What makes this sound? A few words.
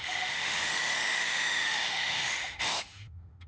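electric drill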